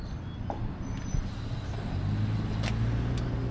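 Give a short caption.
Motor traffic on a narrow street.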